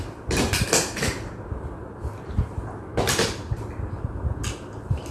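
Die-cast toy cars being handled and pushed over a whiteboard: a handful of short knocks and scrapes, several clustered about half a second in, one near the middle and one near the end.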